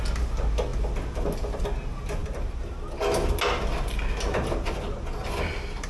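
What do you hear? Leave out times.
Irregular metallic clicks, taps and knocks of small door-mechanism parts and linkage being handled and fitted inside the bare steel door shell of a Toyota Corolla KE20.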